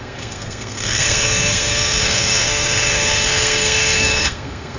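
Small surgical power drill running at a steady pitch for about three and a half seconds, drilling through the plate's compression slot into the middle phalanx. It starts about a second in and stops suddenly.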